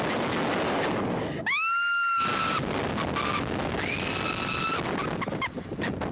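Two women screaming on a slingshot reverse-bungee ride over loud rushing wind noise on the on-board microphone: one long high scream about two seconds in, and another shorter one about four seconds in.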